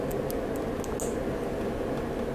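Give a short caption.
LEGO bricks being pressed onto a baseplate.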